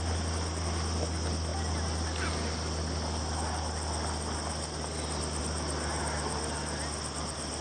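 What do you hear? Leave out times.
Crickets trilling: a continuous, rapidly pulsing high-pitched chorus.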